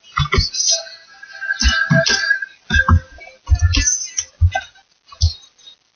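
Computer keyboard typing: faint keystroke clicks in short bursts with pauses between them.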